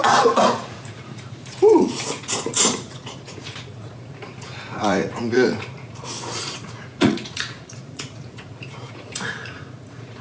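A man coughing and making short wordless vocal sounds as the heat of very spicy noodles hits him, loudest right at the start, with a few faint clicks of a fork against a plastic bowl later on.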